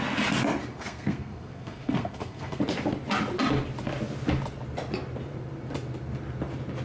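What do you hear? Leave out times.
Cardboard toy packaging being handled: a white outer box opened and tipped on its side, and the inner display box slid out, with scattered knocks, taps and card scraping against card.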